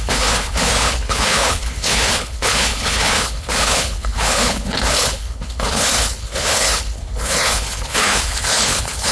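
Broom of dried grass or fronds sweeping bare earth, with about two swishing strokes a second that stop near the end.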